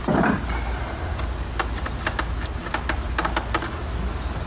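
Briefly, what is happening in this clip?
Tin syrup feeder can being worked loose and lifted out of a wooden bee package box: scattered light clicks and knocks of metal on wood.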